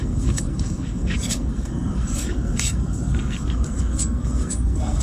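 A kitchen knife handled and wiped, making scattered faint scratches and rustles over a steady low rumble.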